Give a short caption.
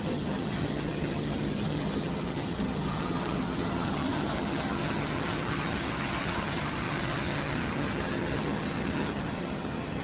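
Freight train cars rolling past close by: a steady loud rumble and rattle of steel wheels on the rails, with a brief high squeal late on.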